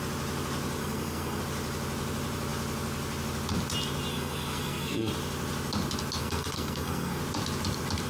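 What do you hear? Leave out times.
Computer keyboard keystrokes.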